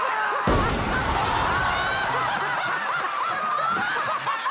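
People laughing, whooping and cheering in a television studio, with a sudden loud rush of noise about a second in that dies away over the next second or two.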